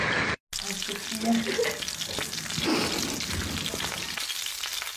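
Food sizzling in a hot frying pan, a steady crackling hiss that swells briefly about three seconds in. It follows half a second of surf washing over sand and a brief cut to silence.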